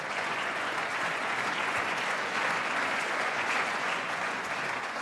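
Large theatre audience applauding steadily, the applause beginning to die away near the end.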